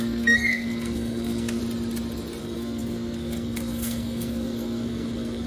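Hydraulic metal baler's power unit running with a steady hum while the ejector cylinder pushes a pressed scrap bale out, with a brief high squeal in the first second.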